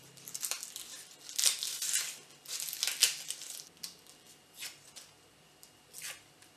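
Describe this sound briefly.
Kitchen food-prep sounds: a knife clicking and scraping on a wooden cutting board as garlic cloves are peeled and cut, in irregular strokes.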